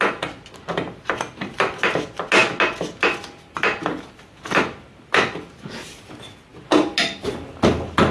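Irregular clatter of knocks and taps from hands handling and pressing the aluminium clutch cover on a Yamaha YBR 125 engine, about twenty sharp knocks with short pauses between.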